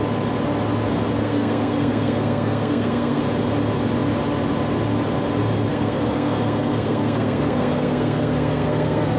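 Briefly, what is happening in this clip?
City transit bus running, heard from inside the passenger cabin while riding: a steady engine and road drone, with a few hum tones that come and go slowly.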